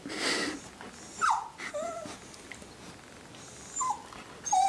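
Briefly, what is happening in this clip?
Dog whining.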